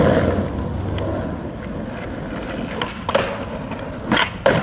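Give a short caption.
Skateboard tricks on concrete.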